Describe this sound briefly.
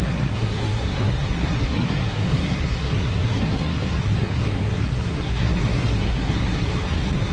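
Experimental noise drone.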